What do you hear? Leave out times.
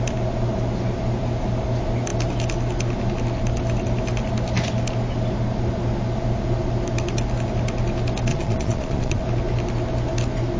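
Steady low hum of an aquarium air pump.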